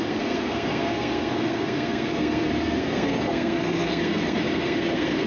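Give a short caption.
Running noise inside a KiHa 47 diesel railcar.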